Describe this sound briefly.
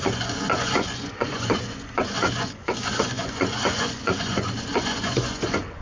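A cast hand-wheel hub being tapped by hand on a lathe, the chuck turned in short strokes against the tap.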